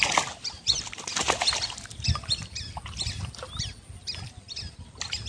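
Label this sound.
bird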